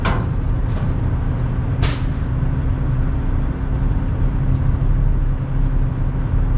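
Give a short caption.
Car-hauler truck's engine idling steadily.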